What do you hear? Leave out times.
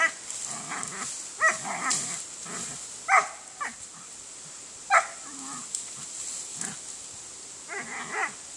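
Two dogs giving short yips and barks at irregular intervals as they dig and tug through brush.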